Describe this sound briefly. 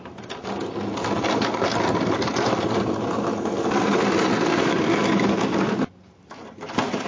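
Skateboard wheels rolling over rough concrete.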